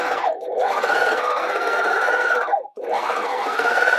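Bernina overlocker running as it stitches along the edge of neoprene, a steady motor whine that sags and picks up again as the pedal is eased and pressed. It stops abruptly about three seconds in and starts again straight away.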